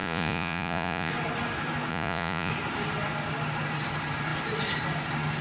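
Steady machinery din of a meat-cutting room: several meat band saws running, with a constant low hum.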